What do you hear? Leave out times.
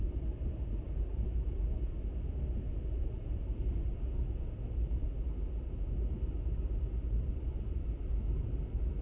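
Interior running noise of a Mugunghwa passenger train car.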